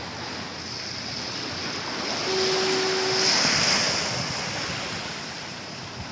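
A rushing noise that swells for about four seconds, peaks and fades away again, over a steady high hiss. A short steady hum joins it for about a second near the middle.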